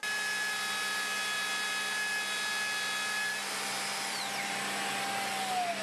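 Plunge router running at full speed with a steady high whine, trimming the edge of a cast Jesmonite panel. Near the end it is switched off, and its pitch falls as the motor spins down.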